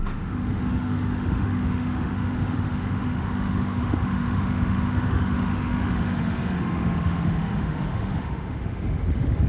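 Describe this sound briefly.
Tractor and pull-type forage harvester running steadily under load, picking up haylage from the windrow and blowing the chopped crop into a forage wagon.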